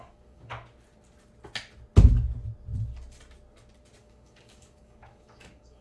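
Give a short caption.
Handling noises: a few light clicks.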